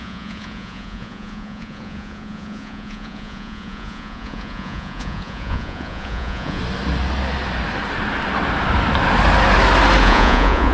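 A car approaching along the street and passing close by, its engine and tyre noise swelling gradually to its loudest near the end and then easing off.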